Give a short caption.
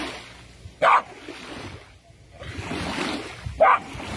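A corded-coat dog swimming, breathing hard in rhythmic noisy puffs.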